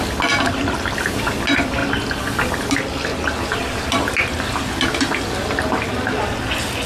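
Gram-flour batter on a stuffed pav sizzling and crackling as it deep-fries in hot oil, with frequent sharp pops. Hot oil is ladled over its top with a slotted spoon.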